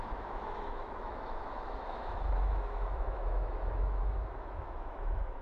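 Boeing 737-800's CFM56-7B jet engines on final approach, a steady low rumble that grows stronger about two and a half seconds in.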